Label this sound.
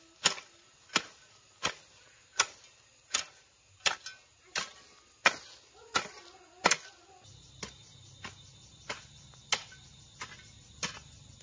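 chopping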